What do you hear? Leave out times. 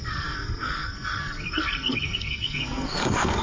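Birds calling.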